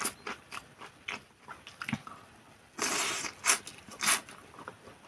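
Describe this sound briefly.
Close-up chewing with many small wet mouth clicks, as a person eats instant noodles.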